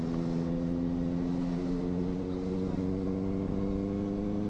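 Benelli 600i's inline-four engine running at a steady, even note under light throttle as the motorcycle rides on.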